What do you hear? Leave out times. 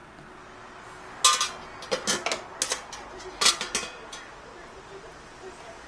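Eating utensils clinking and knocking against bowls and dishes in irregular clusters, a few of the clinks ringing briefly.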